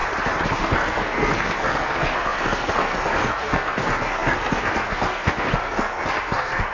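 Audience applauding, many hands clapping steadily, thinning out near the end.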